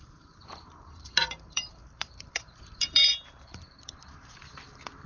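Eggs tapped against a large iron pan to crack their shells: a string of sharp clicks and clinks, the loudest a short ringing clink about three seconds in.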